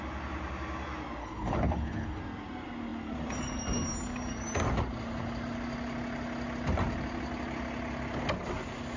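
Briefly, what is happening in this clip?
Mack LEU garbage truck running steadily with the hum and rising and falling whine of its McNeilus Curotto Can arm working, lifting and dumping trash carts.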